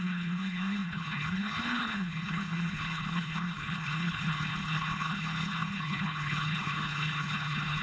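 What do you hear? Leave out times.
Formula SAE race car's engine heard from its own roll bar, running hard and steady at speed.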